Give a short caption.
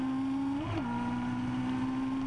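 2005 Kawasaki ZX-10R's inline-four engine with an aftermarket DanMoto racing exhaust, heard from on the bike at speed.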